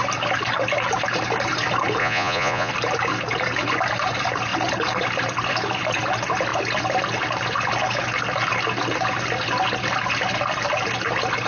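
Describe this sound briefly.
Aquarium water trickling and splashing steadily, as from a filter outflow, over a low steady electric hum.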